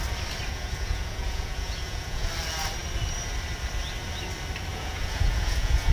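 Rural outdoor ambience: scattered short bird chirps and a faint steady high insect hum over low wind rumble on the microphone, the wind growing louder near the end.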